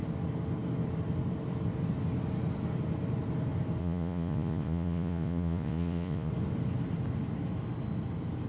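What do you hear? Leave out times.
The MAN NG313 articulated bus's horizontal six-cylinder turbo diesel (D2866) running, heard from inside the passenger cabin, with a faint high whine that slowly falls in pitch.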